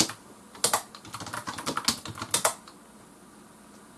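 Keystrokes on a computer keyboard: an uneven run of quick taps for almost three seconds, then they stop.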